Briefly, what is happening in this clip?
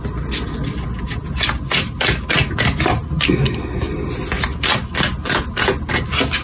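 A deck of tarot cards shuffled by hand.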